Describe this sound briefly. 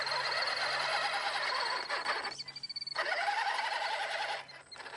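RC 6x6 mud truck's motor and gears whining as it drives down into a shallow muddy puddle, its tyres churning through the water.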